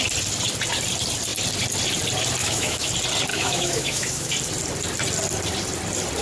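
An egg frying in a pool of hot oil in a wok, sizzling steadily, with a metal wok spatula scraping and clicking against the wok as the egg is pushed and lifted.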